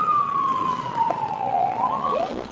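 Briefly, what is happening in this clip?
Skateboard wheels rolling over concrete.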